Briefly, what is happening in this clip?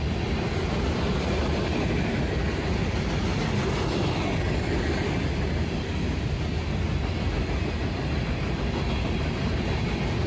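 Florida East Coast freight train rolling past at close range: a steady rumble of hopper and freight car wheels clattering over the rails.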